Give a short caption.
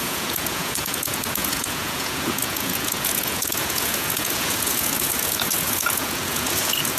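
Wood campfire crackling: scattered, irregular sharp pops and snaps, coming in clusters, over a faint steady hiss.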